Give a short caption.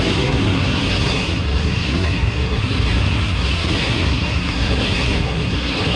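Freight train cars rolling past close by: a loud, steady rumble of steel wheels on rail from autorack and double-stack intermodal well cars, with a faint regular pulsing as the wheel sets go by.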